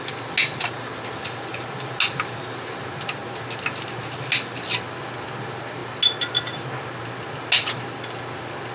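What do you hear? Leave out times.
Small plastic and metal parts of a laptop cooling fan and its housing clicking and tapping against each other and against a hand tool as the fan is handled and fitted.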